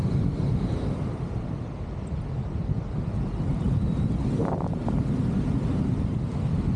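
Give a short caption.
Wind buffeting the microphone of a camera carried on a tandem paraglider in flight.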